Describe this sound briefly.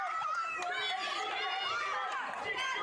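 Crowd of spectators shouting and cheering at a wrestling match, many voices overlapping without a pause.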